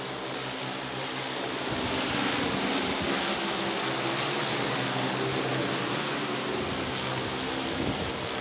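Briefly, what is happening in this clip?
Large multirotor spray drone flying overhead.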